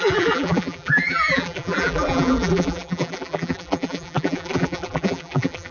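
A horse whinnying: a long quavering call at the start, then shorter gliding calls about one and a half seconds in, followed by hooves clip-clopping in an uneven run of knocks.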